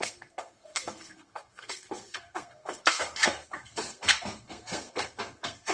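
Kitchen knife cutting small eggplants into cubes on a cutting board: a quick, uneven run of knife taps on the board, several a second.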